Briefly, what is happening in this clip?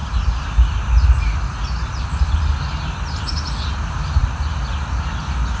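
Outdoor ambience.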